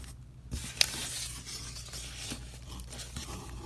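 Cardboard box and paper packing rustling and scraping as items inside the box are handled and a paper card is pulled out, with one sharp click about a second in.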